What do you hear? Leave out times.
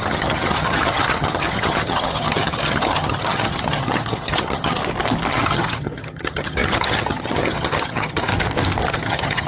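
Plastic MRE packaging crinkling and rustling as the flameless ration heater bag is handled and a pouch is slid inside it, with brief lulls in the handling.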